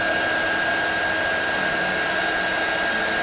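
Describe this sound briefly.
Small handheld heat gun running steadily, blowing hot air with a constant high whine, warming the vinyl sticker while it is squeegeed flat.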